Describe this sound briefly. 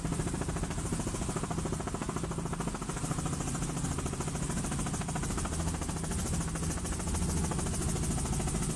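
Helicopter engine and rotors running steadily with a strong low hum, no let-up in level.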